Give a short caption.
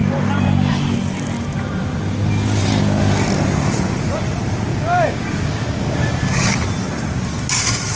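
Shovel and hoe blades scraping and scooping into a pile of sand and gravel.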